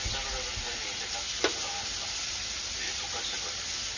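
Pork belly and sliced meat sizzling steadily on a ridged cast-iron grill pan, with one sharp click of metal tongs against the pan about one and a half seconds in.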